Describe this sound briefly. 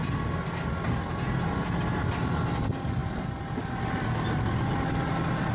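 Kubota tractor's diesel engine running as the tractor drives along, its pitch rising and falling with the throttle, with frequent rattling knocks from travelling over the rough dirt track.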